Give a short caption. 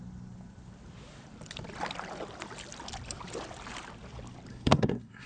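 Water splashing and sloshing.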